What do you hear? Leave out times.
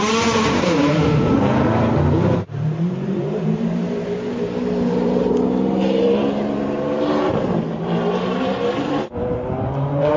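A run of short clips of supercar and sports car engines revving and accelerating, their pitch climbing and falling with each throttle blip and cutting abruptly from one car to the next.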